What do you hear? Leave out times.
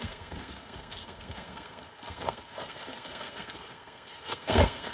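Clear plastic stretch-wrap sheeting rustling and crinkling as it is handled and hung on a pole frame.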